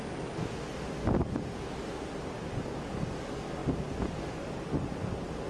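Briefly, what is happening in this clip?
Wind buffeting the microphone over the steady rush of the open sea, aboard a ship under way. Uneven gusts spike sharply.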